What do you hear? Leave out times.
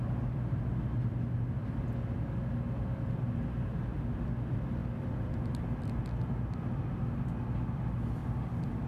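Steady low rumble of a JR Central N700A Shinkansen train running at speed, heard inside the passenger cabin.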